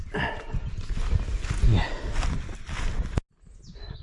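Footsteps walking over grass and dry leaf litter, a steady run of steps with the camera body-mounted and jostling. The sound cuts off abruptly a little before the end.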